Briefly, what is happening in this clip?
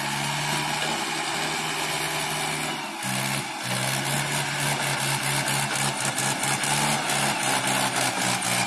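Tractor diesel engine pulling two loaded sugarcane trailers and coming closer, growing louder.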